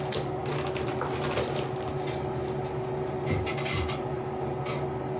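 A few faint clicks from handling makeup, then a powder makeup brush swept over the cheek in short soft strokes about three and a half seconds in and once more near the end, over a steady low hum.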